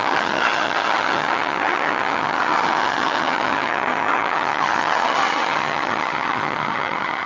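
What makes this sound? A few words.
road traffic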